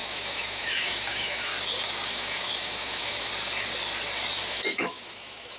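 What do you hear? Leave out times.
Bell pepper strips, green onions and garlic sizzling in hot oil in a nonstick skillet, with tongs clicking and scraping against the pan as the vegetables are tossed.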